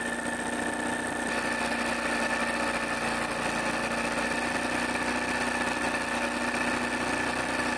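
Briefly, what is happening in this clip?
A steady mechanical hum made of several steady tones over a noisy background.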